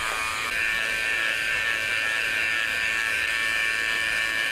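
Cheap hot air rework station's handpiece blowing steadily at medium airflow: a whirring fan whine over a rush of air, slightly louder about a second in. It is heating the LCD's flat-flex ribbon cable to remelt its failed adhesive.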